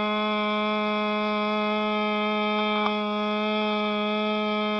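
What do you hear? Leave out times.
A man's voice holding one long sung note at a steady pitch, starting at once and kept going without a breath, slowly getting a little quieter: an attempt at holding a single note as long as possible.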